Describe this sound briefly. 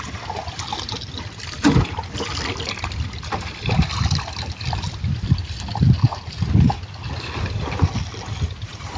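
Water lapping and trickling against the hull of a wooden river boat, uneven and fairly quiet, with a couple of soft knocks.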